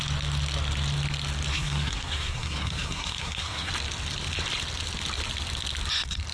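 Rain dripping and water trickling, with scattered drops ticking over a steady low rumble. A single sharp click sounds near the end.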